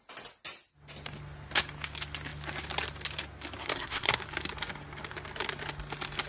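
A folded sheet of paper being unfolded by hand, crinkling and crackling in quick irregular clicks over a low steady hum. It begins about half a second in, after a near-silent start and a couple of short knocks.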